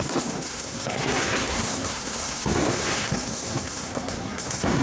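Neighbourhood fireworks going off all around: a dense, continuous crackle of many rapid pops, with two heavier booms, about halfway through and near the end.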